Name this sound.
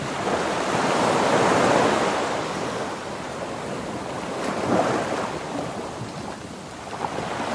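wind and water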